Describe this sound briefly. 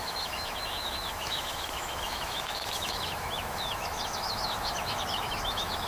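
Small birds chirping and trilling in repeated high phrases over a steady outdoor hiss, with a few brief faint clicks.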